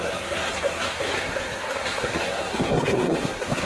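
Steady wind and water noise aboard a sailboat under way in strong wind, with a short burst of voices about three seconds in.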